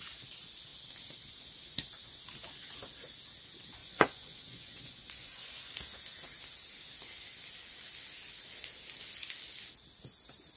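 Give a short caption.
Steady high-pitched drone of rainforest insects.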